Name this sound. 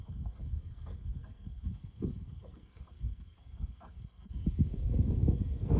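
wind noise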